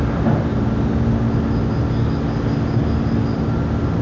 대한민국 서울특별시 서초구 방배5주택재건축지역 - Bangbae 5th Deconstruction Zone, AC Outdoor Unit
Bangbae 5th Deconstruction Zone, AC Outdoor Unit
방배5주택재건축지역 에어컨 실외기